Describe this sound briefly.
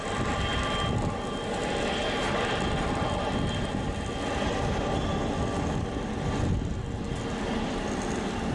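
Boeing 777F freighter's GE90 turbofan engines running at taxi power, a steady jet whine over a low rumble.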